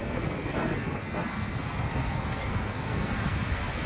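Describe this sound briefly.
Wind buffeting the microphone over the steady wash of ocean surf breaking on a beach. It cuts in suddenly and stays loud.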